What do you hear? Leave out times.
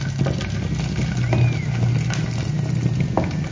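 Prawn crackers sizzling and crackling in hot oil as they puff up, stirred with wooden chopsticks in a stainless steel pot. A few sharp taps stand out.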